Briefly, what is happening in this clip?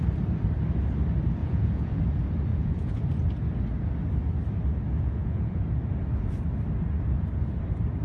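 Jet airliner at take-off thrust heard from inside the cabin: a loud, steady, deep engine noise with rumbling and rattling from the runway roll.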